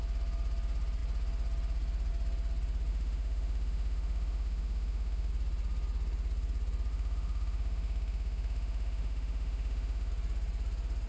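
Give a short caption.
Sand washing plant machinery running: vibrating dewatering screens, driven by vibration motors, shaking wet sand across their decks, heard as a steady deep rumble.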